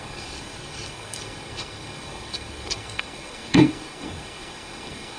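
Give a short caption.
Wooden parts knocking together as a wooden lid is handled on a phenolic-plywood box.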